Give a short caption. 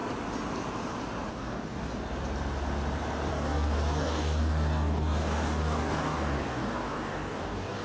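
Road traffic with motor vehicles passing.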